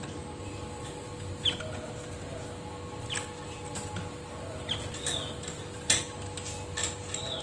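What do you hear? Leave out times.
Javan grey-throated white-eye (opior Jawa) giving scattered short, sharp call notes that fall in pitch, mixed with a few sharp clicks.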